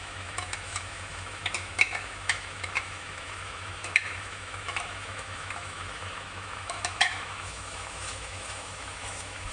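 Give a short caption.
Ground spice paste frying in a pot, with a steady sizzle as it is stirred. A wooden spatula knocks lightly against the pot now and then.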